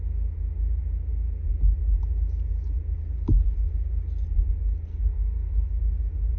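Handling on a craft tabletop: two soft thumps, about one and a half and three seconds in, and faint paper crinkles while a paper flower and a glue bottle are handled, over a steady low background rumble.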